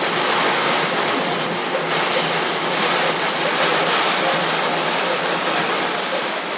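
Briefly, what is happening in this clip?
Heavy storm rain and strong gusting wind.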